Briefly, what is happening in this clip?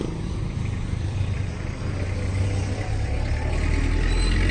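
Street traffic.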